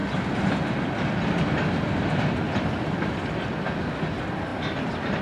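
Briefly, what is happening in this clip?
Freight cars rolling past on steel wheels.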